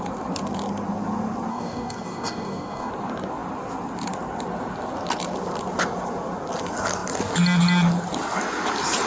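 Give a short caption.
Plastic bags and loose items being rummaged through by hand during a car search.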